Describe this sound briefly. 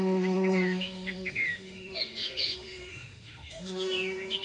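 Birds chirping and twittering over the steady buzz of a flying insect.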